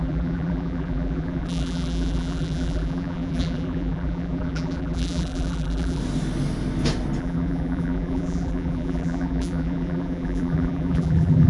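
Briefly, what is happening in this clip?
ABB UBp electric train humming steadily.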